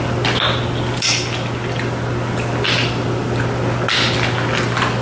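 Four short, sharp cracks and crinkles of crab shell and plastic boil bag as seafood is picked apart by hand, over a steady low hum.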